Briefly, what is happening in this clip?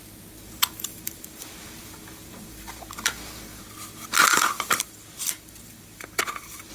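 Small plastic slime containers and bottles being handled on a tabletop.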